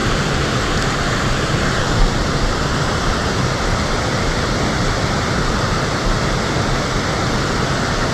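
Steady rushing of water pouring over a low river weir, with an uneven low rumble of wind on the microphone.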